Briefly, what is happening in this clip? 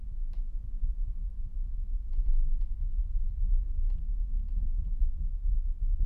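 Steady low rumble of handling noise on a handheld camera's microphone, with a few faint clicks.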